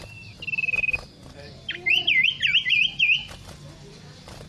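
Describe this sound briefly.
Common iora singing loudly.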